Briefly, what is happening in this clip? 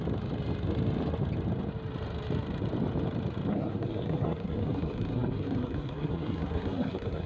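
Massey Ferguson 245 tractor's three-cylinder diesel engine running steadily under load while pulling a cultivator through dry soil, its note wavering slightly.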